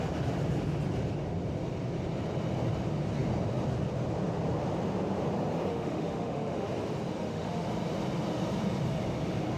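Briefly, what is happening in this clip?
Container wagons of a long intermodal freight train rolling past at speed: a loud, steady rumble of wheels on the rails.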